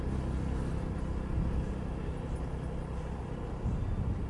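Motorcycle engine running steadily while the bike is ridden along a road.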